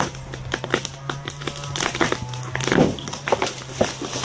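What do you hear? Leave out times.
Footsteps crunching over dry leaves, twigs and wood debris.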